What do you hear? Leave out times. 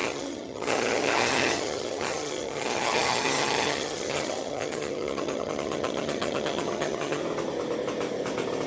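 Chainsaw running loudly, revving up and back down several times.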